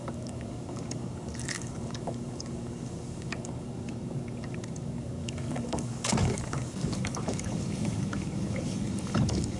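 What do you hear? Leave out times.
Small waves lapping against a plastic kayak hull, with a few sharp knocks of gear on the boat.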